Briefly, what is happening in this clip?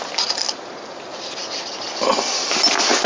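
A camouflage fabric backpack being handled.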